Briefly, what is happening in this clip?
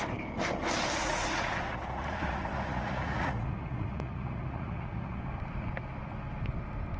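Caterpillar C13 straight-six diesel of a 2007 Freightliner Columbia semi tractor running as the truck is driven.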